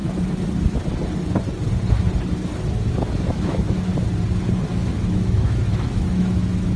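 Tour boat's engine running with a steady low drone while under way, with wind buffeting the microphone.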